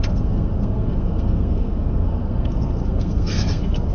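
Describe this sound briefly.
A person chewing a big mouthful of brisket sandwich, working a long time at meat that is very chewy.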